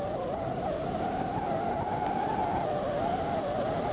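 A car driving along a road, heard from inside: a steady rush of road and wind noise, with a wavering whistle-like tone riding over it.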